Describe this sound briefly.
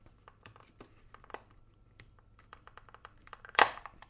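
A flat metal pry tool prising at the seam of a Canon LC-E5E charger's plastic case: a run of small clicks and creaks as the snap-fit halves are worked apart.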